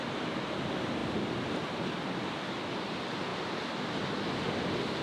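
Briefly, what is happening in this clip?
Steady rush of breaking waves and wind over rough, choppy sea.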